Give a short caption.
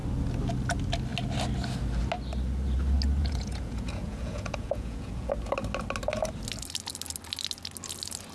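Liquid dripping and trickling as it is poured from a cut plastic bottle into another bottle, with a few sharp clicks of handling.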